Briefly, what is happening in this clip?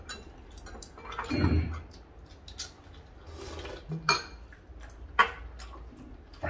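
Metal chopsticks and spoons clicking and clinking against ceramic bowls and plates while people eat, in many scattered small taps.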